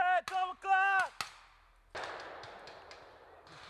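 A soldier yelling loudly in three drawn-out pieces over about a second and a half, then a single gunshot about two seconds in with a long fading tail and a few fainter cracks after it.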